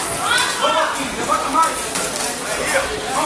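Voices calling out around a boxing ring during a bout, with a few sharp knocks scattered through.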